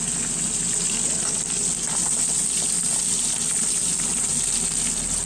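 Sliced onions and chillies frying in hot oil in an aluminium kadai on a gas burner: a steady sizzle.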